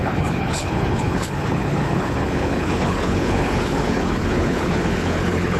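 Loud, steady outdoor road noise: a dense rumble of motor traffic with a low engine hum, mixed with wind on the microphone.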